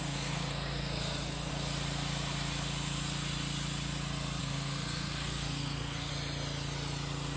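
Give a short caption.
Ryobi 2900 PSI gas pressure washer's 212 cc engine running under load while the wand sprays water against a cinder-block wall, a steady engine note under the hiss of the spray.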